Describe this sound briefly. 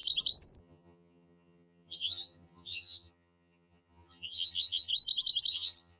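European goldfinch singing.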